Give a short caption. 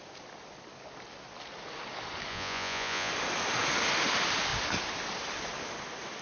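Small sea waves breaking and washing up the shore in two surges.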